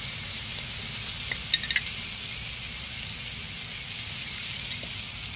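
Beef burger patty and buttered buns sizzling on a Blackstone flat-top griddle, a steady hiss. A few light clicks come about one and a half seconds in.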